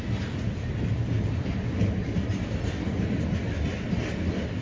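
Freight train of loaded car-transporter wagons rolling past, a steady rumble of wheels on the rails with faint knocks.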